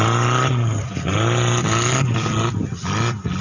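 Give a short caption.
Off-road buggy's engine revving up and down repeatedly under load as it climbs over dirt mounds.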